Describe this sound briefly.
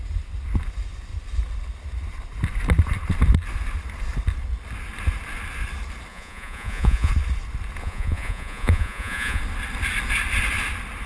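Wind buffeting the microphone of a camera worn by a rider sliding down a snow slope.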